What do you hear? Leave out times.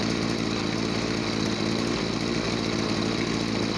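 Small two-stroke engine of a Tasco backpack sprayer running steadily at half throttle while its carburettor adjustment screw is slowly turned to tune the fuel-air mixture.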